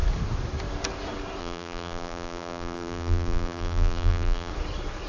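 Honeybees buzzing around an open hive, a few steady drones in the low-middle range, over a low rumble. A single sharp click comes a little under a second in.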